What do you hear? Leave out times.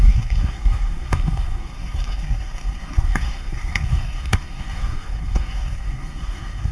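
Mountain bike riding over a gravel forest trail, heard through a bike- or body-mounted camera: wind rumbling on the microphone, tyre noise on the gravel and frequent sharp clicks and rattles from the bike and loose stones.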